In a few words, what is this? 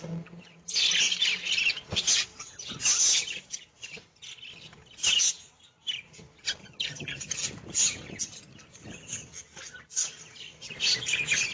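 budgie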